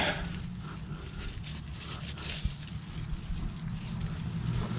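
A short rasping scrape as a gloved hand rubs over the oil filter, then faint rustling and small clicks from the hands working beside it.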